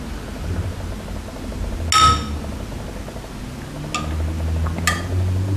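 A small glass tube clinking against a drinking glass: one sharp, ringing clink about two seconds in, then two fainter clinks about a second apart.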